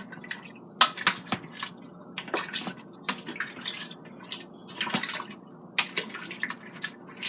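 Wooden spoon stirring soup in a stainless steel inner pot: liquid sloshing, with irregular knocks and scrapes of the spoon against the pot, the sharpest about a second in and about five seconds in.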